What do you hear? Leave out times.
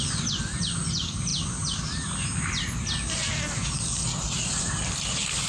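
Outdoor field ambience.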